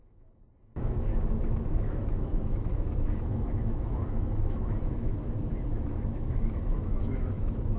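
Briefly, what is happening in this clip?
Car-interior noise while driving.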